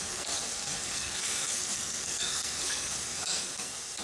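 Diced vegetables sizzling in a stainless steel skillet while a spoon stirs black bean paste into them, scraping and clicking against the pan several times, loudest about three and a half seconds in.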